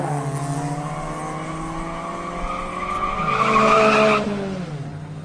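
Two Nissan Sentra B13 sedans accelerating hard down a drag strip, their engines revving up through the gears. The pitch drops at the start, climbs to the loudest point about four seconds in, then falls and fades as the cars pull away.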